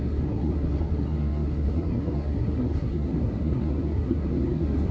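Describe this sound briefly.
Steady cabin noise inside an Airbus A320neo airliner: an even, deep rumble of engines and airflow with a few constant hum tones. Faint murmur of passenger voices in the background.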